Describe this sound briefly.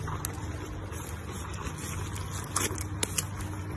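A steady low hum, with a few sharp crunches here and there as sheep bite into whole carrots.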